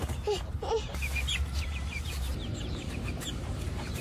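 Chicken clucking in a few short calls about half a second and a second in, then softer, higher clucks.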